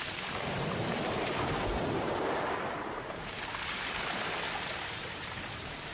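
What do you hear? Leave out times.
Waves breaking on a beach of small round black pebbles, the pebbles rattling and rolling as the water washes up and draws back.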